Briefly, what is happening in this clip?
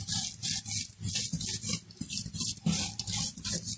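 Hands kneading soft yeast dough on a wooden tabletop: a faint, irregular run of soft pushing and slapping strokes.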